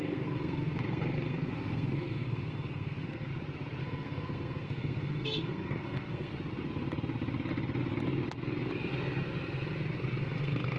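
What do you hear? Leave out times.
Motorcycle engine running steadily while being ridden along a road, heard from on the bike.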